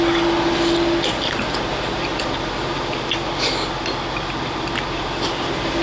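A person eating udon noodles and kakiage tempura: soft chewing with a few short slurps and small clicks.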